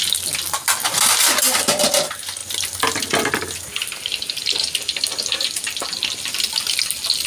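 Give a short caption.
Battered pipefish deep-frying in hot oil in a pan.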